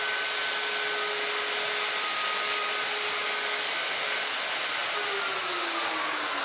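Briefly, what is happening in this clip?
Bosch router running at full speed, its bit cutting into wood with a steady high whine over a hiss.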